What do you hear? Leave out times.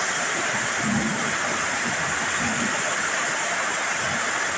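Heavy monsoon rain and muddy runoff rushing down a hillside channel, carrying landslide debris: a loud, steady rushing noise.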